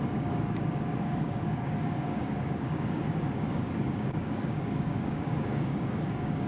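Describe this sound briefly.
Steady cabin noise inside a Boeing 777-300ER airliner in flight: an even, unbroken roar with a faint steady hum over it.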